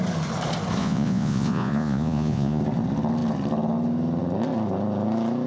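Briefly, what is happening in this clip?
Rally cars driven hard one after another on loose gravel, among them a Subaru Impreza. The engines rev up and fall back again and again through gear changes, with gravel noise from the tyres.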